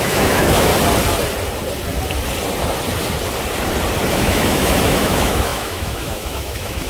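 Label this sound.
ocean waves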